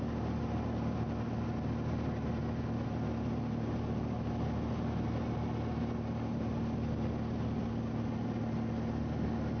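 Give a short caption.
Light airplane's engine and propeller running steadily in flight, a constant hum at one unchanging pitch.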